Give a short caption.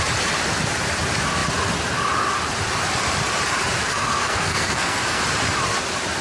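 Small waves washing onto a pebble shore.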